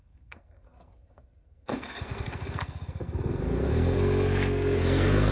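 Honda Vision NSC50 scooter's small four-stroke single-cylinder engine starting suddenly about two seconds in, then revving with a rising note as the scooter pulls away through its CVT on a newly fitted drive belt.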